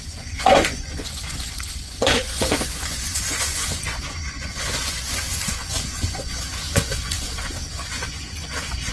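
Two sharp knocks about a second and a half apart, then a few fainter taps, over a faint outdoor background.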